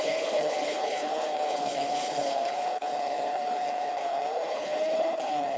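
Petrol chainsaw fitted with a carving bar, running at high revs. Its pitch sags and recovers a few times, most clearly near the end, as the chain bites into and clears the wood.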